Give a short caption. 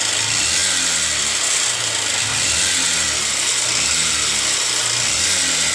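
Honda CB Shine's single-cylinder four-stroke engine running.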